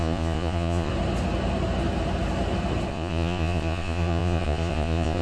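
Mitsubishi Fuso Aerostar city bus idling steadily while stopped, heard from inside the cabin: an even, low diesel engine rumble.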